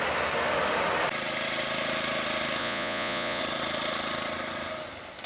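A vehicle engine idling steadily. The sound changes abruptly about a second in and drops lower near the end.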